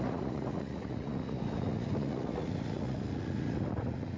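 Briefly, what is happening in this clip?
Quad bike (ATV) engine running under way, with a steady low rumble underneath.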